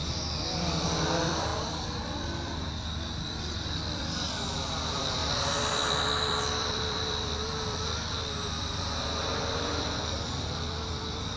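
Huanqi HQ H899 quadcopter's motors and propellers whining in flight, the pitch rising and falling as it speeds up, slows and turns.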